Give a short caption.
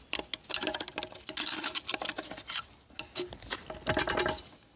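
Rapid small metal clicks and scrapes as a snap ring is worked into its groove with a hand tool inside a TH350 automatic transmission case.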